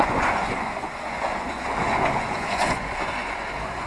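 Jeep Wrangler Unlimited Rubicon's V6 engine running as it crawls over rock ledges, with wind rushing over the microphone.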